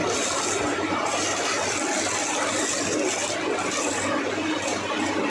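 A hand mixing chopped raw mango pieces with chili powder and ginger-garlic paste in a steel vessel: soft, uneven rustling and shuffling of the coated pieces, in repeated strokes. A faint steady hum lies underneath.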